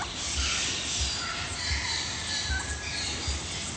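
Domestic turkey tom calling faintly and intermittently outdoors, with chickens close by and a steady outdoor hiss behind.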